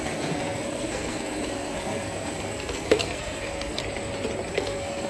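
Bottle filling and packing line running, a steady mechanical rumble from the conveyor and filling machine with a faint steady hum. A single sharp clack about halfway through.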